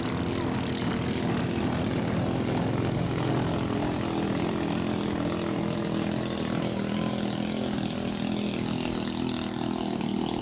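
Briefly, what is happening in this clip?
Small racing boat's underbone motorcycle engine driving a long-shaft propeller, running at speed with a steady, high drone.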